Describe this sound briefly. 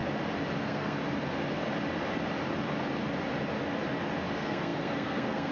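Woodshop machinery running steadily.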